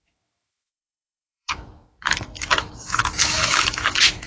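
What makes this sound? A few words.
book pages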